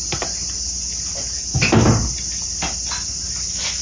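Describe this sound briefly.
Insects shrilling in a steady, high chorus, with scattered faint clicks and a few soft knocks.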